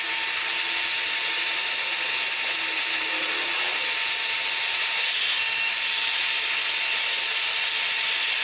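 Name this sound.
heat gun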